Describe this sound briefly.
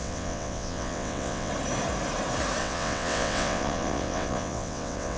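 A combo of seven anar fountain fireworks burning together, giving a continuous rushing hiss of spraying sparks that swells and eases.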